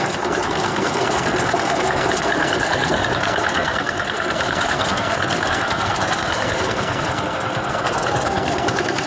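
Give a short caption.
Walk-behind two-wheel tractor's single-cylinder diesel engine running steadily under load, with a rapid knocking beat, as its rotary tiller churns wet paddy soil.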